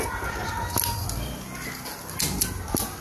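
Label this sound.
cassette mechanism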